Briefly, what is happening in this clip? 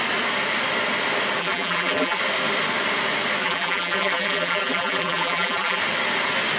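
Dyson Big Ball Animal cylinder vacuum cleaner with an 800-watt motor, running steadily while its turbo-brush floor head is pushed back and forth over carpet.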